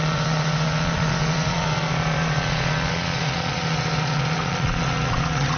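Lavazza A Modo Mio capsule machine's water pump buzzing steadily as it pumps water through the brew circuit. The water is coming out before the capsule-piercing piston has reached the end of its stroke, so the capsule is not pierced.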